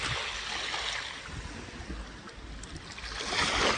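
Small waves washing against a rocky shore, swelling up twice, with wind rumbling on the microphone.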